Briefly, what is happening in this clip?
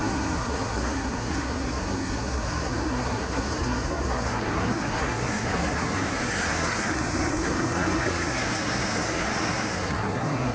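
Kawasaki Ninja 400's parallel-twin engine running at steady cruising revs, its note rising and falling gently through the bends, under heavy wind noise from riding at speed.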